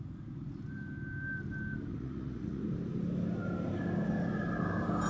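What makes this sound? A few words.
vehicle engine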